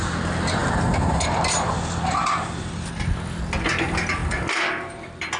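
Scattered metal clanks and knocks from a steel railway level-crossing swing gate being handled and unlatched, over a low steady hum that cuts off suddenly about three-quarters of the way in.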